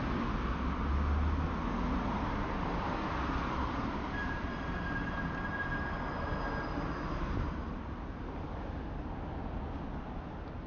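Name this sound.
vehicle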